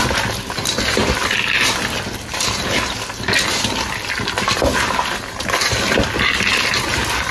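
A hand mixing raw mutton pieces with soaked chana dal, onion and spices in a metal pressure cooker pot: wet squelching and rustling, with irregular knocks against the pot wall every second or two.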